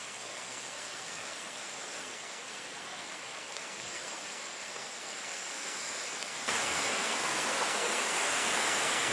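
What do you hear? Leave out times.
Steady rush of small Mediterranean waves breaking on a sandy beach, mixed with wind noise on the microphone.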